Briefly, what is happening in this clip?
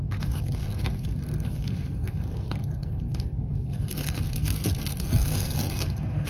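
Plastic packaging crinkling and rustling as it is handled, with scattered soft handling noises throughout.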